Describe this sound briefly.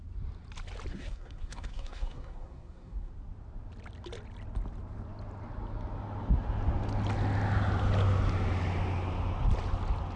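A hooked fish splashing at the surface beside a kayak: a few short splashes and knocks.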